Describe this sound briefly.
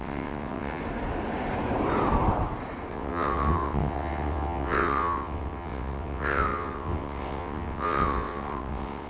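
Loud, steady interstate traffic noise.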